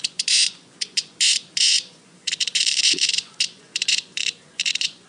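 A Tibicen cicada held in the fingers giving harsh, high buzzing squawks in short, irregular bursts, the longest about two and a half seconds in: the protest buzz a cicada makes when grabbed.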